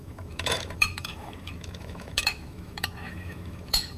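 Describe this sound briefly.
A utensil tapping and scraping against a glass bowl as cooked ground pork is scooped out into a skillet, with scattered sharp clinks.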